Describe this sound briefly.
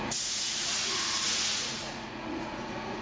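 A stationary Stockholm Metro C14 train car hums steadily.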